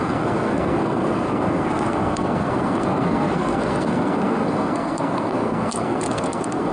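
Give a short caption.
Steady wind and sea noise on a harbour breakwater.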